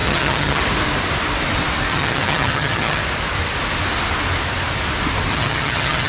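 Steady wash of surf on the beach, with wind buffeting the microphone in a low, gusty rumble.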